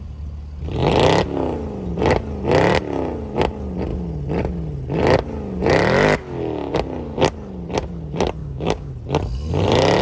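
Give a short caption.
A Volkswagen Golf R and a Mercedes C63 AMG revved while standing still: a string of quick throttle blips, each rising and falling in pitch.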